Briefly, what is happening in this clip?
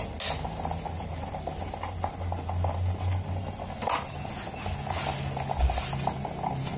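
Spaghetti in water boiling in an enamel pot over a portable spirit stove made from a used can: a steady bubbling with sharp ticks scattered through it.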